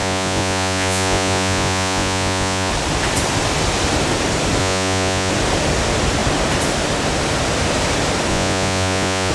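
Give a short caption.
Steady rushing noise of wind on the microphone and ocean surf, with a few faint high ticks.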